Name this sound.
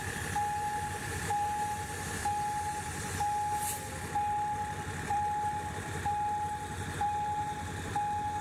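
level crossing signal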